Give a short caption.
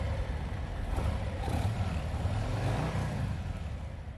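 Harley-Davidson Milwaukee-Eight 114 V-twin on a 2022 Street Glide Special idling steadily shortly after a cold start.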